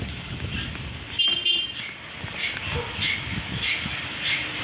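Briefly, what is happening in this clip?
Wind rumbling over a handlebar-mounted phone's microphone during a bicycle ride on city streets.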